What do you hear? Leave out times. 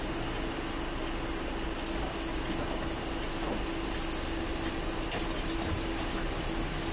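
Steady running noise heard inside a city bus in slow stop-and-go traffic.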